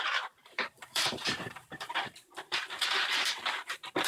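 Long latex modelling balloons squeaking and rubbing as they are twisted and folded by hand, in irregular bursts, with a loud squeak about a second in.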